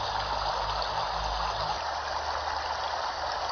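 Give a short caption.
Rushing water flowing steadily, an even unbroken wash of sound with a low rumble underneath.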